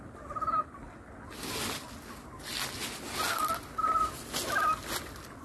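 A bird giving short, repeated calls, one about half a second in and several more in quick succession around the middle, over faint outdoor hiss with rustling and a few sharp clicks.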